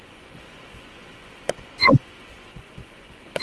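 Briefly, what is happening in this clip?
Computer mouse clicks while drawing shapes.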